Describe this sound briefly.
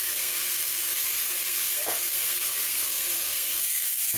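A few metal clicks as a drain stopper is fitted into a stainless steel sink.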